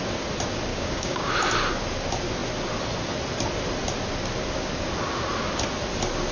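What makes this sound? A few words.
computer mouse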